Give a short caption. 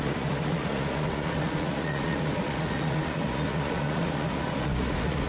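Steady mechanical hum and whir inside an enclosed observation-wheel gondola as it moves.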